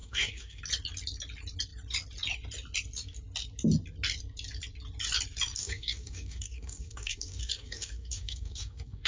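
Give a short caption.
Clear plastic packaging crinkling and crackling as it is handled, in short irregular crackles and clicks.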